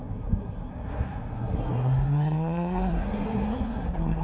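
Remapped BMW 335d's twin-turbo three-litre straight-six diesel pulling hard under full throttle, its pitch rising steadily, then dropping sharply at an upshift about four seconds in before it carries on pulling.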